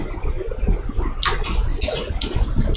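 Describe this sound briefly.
Sharp clicks of a computer mouse and keyboard.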